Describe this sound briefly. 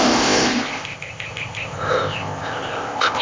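A car engine running, its pitch rising as it revs.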